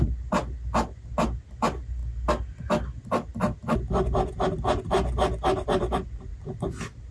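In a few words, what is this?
fountain pen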